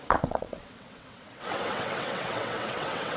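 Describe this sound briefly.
A knock.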